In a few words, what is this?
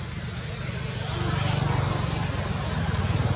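engine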